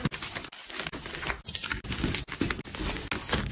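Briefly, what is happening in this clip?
Plastic-wrapped Nepia facial tissue soft packs being handled and stacked on a shelf: the film wrap crinkles and rustles steadily, with many short knocks and scuffs as packs are pushed into place.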